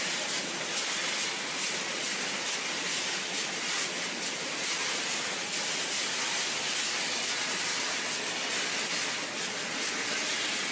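Dog food kibble tumbling in a rotating stainless steel drum and running along a belt conveyor on a running production line: a steady rattling hiss with many small clicks.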